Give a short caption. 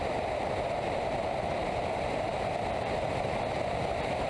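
Steady rushing airflow noise in flight, an even unbroken whoosh.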